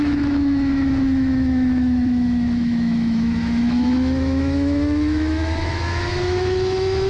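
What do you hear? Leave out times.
Sportbike engine heard from the rider's onboard camera at extreme speed, around 240 km/h in sixth gear, under a heavy rush of wind.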